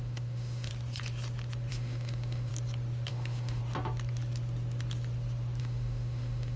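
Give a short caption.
Plastic joints and panels of a Transformers Kingdom Leader-class Megatron figure clicking and scraping as it is transformed by hand: scattered light clicks.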